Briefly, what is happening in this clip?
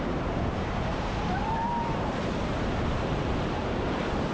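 Whitewater of a river rapid rushing and splashing around an inflatable raft, loud and steady, with wind buffeting the microphone.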